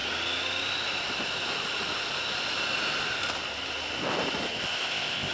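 A motorcycle running at a steady road speed, heard from the rider's helmet, with wind rushing over the microphone. A high whine rises a little in the first second, and a short louder rush of noise comes about four seconds in.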